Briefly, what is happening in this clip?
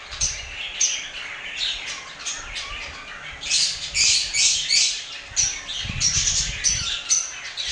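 A flock of lovebirds chattering.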